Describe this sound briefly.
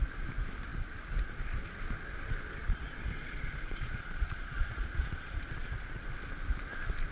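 Low, muffled rumble of a bicycle rolling over paving stones.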